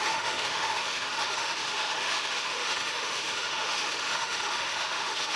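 Hand-turned 3D-printed plastic marble machine running: steel slingshot pellets rattle and clatter without a break as the spiral lift carries them up and they roll down the plastic tracks. Kind of loud.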